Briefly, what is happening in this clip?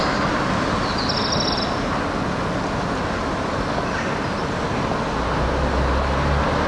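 Street ambience: a steady hum of traffic.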